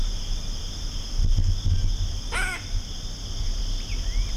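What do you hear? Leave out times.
Steady high-pitched drone of woodland insects, with four short harsh calls spread through it and a low rumble of wind on the microphone underneath.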